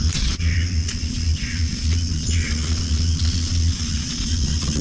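A steady, high-pitched insect chorus over a low rumble, with a couple of faint clicks in the first second or so.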